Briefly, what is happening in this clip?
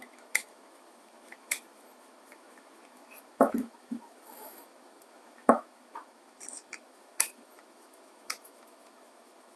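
Scattered light clicks and taps of a screwdriver and a small 3D-printed plastic declumper being handled and unscrewed from a coffee grinder's exit chute.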